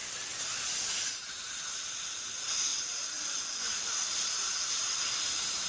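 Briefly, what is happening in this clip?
High-speed dental drill whining and hissing under its water spray as it cuts through an old dental bridge to section it for removal, easing off briefly a few times.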